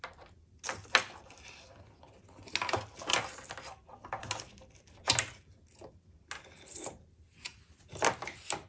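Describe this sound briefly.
Irregular sharp plastic clicks and clatter from a headlight wiring harness being pried loose from its clips and sockets on a plastic headlight housing with a small screwdriver and gloved hands.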